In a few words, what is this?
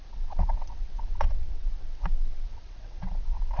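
bird pecking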